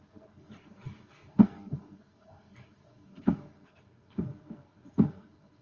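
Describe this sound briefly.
A series of short, sharp knocks or clacks at irregular intervals.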